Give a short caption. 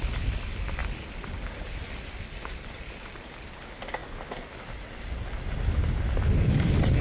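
Mountain bike rolling down a dirt forest trail, picked up by a camera on the bike or rider: a low rolling rumble with scattered clicks and knocks from the bike rattling over the ground.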